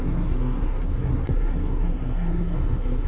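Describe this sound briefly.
Bobcat E42 mini excavator's diesel engine running steadily under load as the machine swings and works its boom, heard from beside the open cab.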